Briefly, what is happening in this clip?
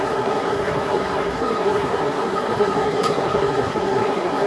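1972 Weiler Matador SV lathe running at 600 rpm, a steady whine from its drive, while taking a light finishing facing cut on a steel disc.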